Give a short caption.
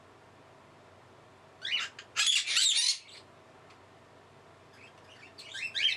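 Blue-crowned conure shrieking: loud, harsh, high calls, some single and some in quick runs of several.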